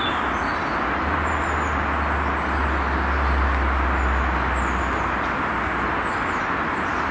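Class 150 Sprinter diesel multiple unit pulling away, its underfloor diesel engines giving a steady low rumble under a rushing noise; the rumble swells for a few seconds mid-way. A few faint bird chirps sound above it.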